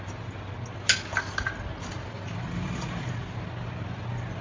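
Hand mixing cooked rice and chopped fenugreek leaves in a stainless steel bowl: soft handling sounds with a few light clicks against the bowl, the sharpest about half a second in, over a steady low hum.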